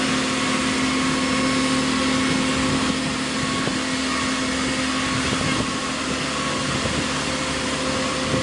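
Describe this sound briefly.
Marine travel lift's engine running steadily as it carries a hauled-out yacht.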